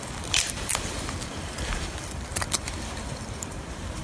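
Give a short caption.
Small fire of feather-stick shavings and kindling burning, with scattered sharp crackles and pops.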